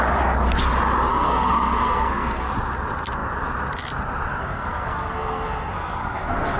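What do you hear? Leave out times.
A car passing on a nearby road.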